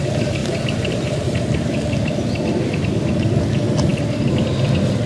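Stuffed freshwater snails cooking on a wire grill: juices bubbling and sizzling inside the shells, with many small irregular pops and crackles over a steady hiss.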